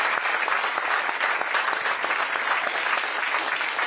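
Audience applauding steadily as a speaker is welcomed to the microphone, dense clapping that fades out shortly after.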